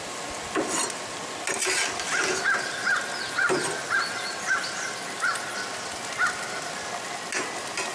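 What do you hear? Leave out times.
Metal spatula scraping and tapping in an aluminium pan and against the smoker grate as marinated ribs are lifted onto the grill, in a series of short, irregular scrapes and clicks.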